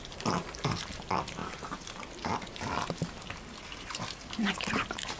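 Chihuahuas making several short vocal sounds while begging for a piece of sweet pepper held above them.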